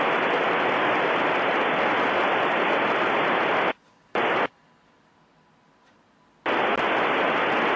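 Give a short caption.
Radio receiver on the space station's FM downlink giving loud, band-limited static hiss that switches on and off abruptly: a long burst, a short one, and another long one, with faint hiss in between. The static comes as the signal from the station drops out or stops between transmissions.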